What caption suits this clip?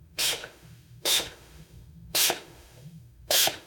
Sound effects > Objects / House appliances
Perfume Cologne Spray
A perfume bottle spraying. Cologne. Spritz. Body Mist. Before a date. After a shower. Into a love letter. Whatever you'd like! Enjoy! :) Recorded on Zoom H6 and Rode Audio Technica Shotgun Mic.
cologne, perfume, spraycan, spraying, spritz